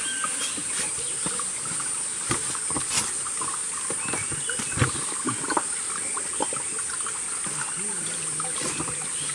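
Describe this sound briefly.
Footsteps crunching and knocking over loose stones and dry leaves, with a steady high-pitched insect drone behind them.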